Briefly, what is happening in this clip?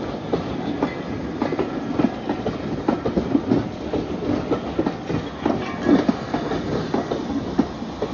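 Steam train of vintage coaches rolling past close by, with a steady rumble and the wheels clicking and clattering over the rail joints.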